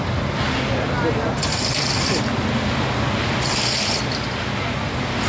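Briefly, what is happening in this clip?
Manual chain hoist (chain block) being worked by its hand chain.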